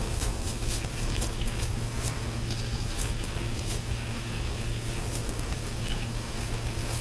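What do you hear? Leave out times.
Outdoor ambience: faint, scattered bird chirps over a steady low rumble.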